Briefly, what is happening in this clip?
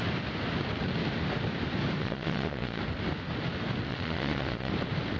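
Force 6 west-northwest wind buffeting the camera's microphone.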